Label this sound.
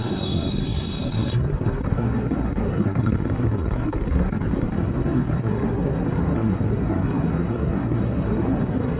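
motorcycle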